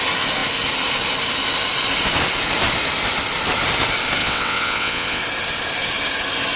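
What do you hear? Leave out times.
Plasma torch of a CNC plasma pipe-cutting machine cutting through a metal pipe.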